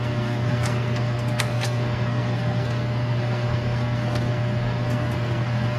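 Steady low machine hum with a thin steady whine above it, the background of a workshop, and a few faint light clicks of hand tools on the suspension.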